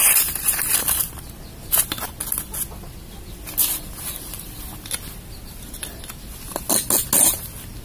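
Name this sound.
knife sharpening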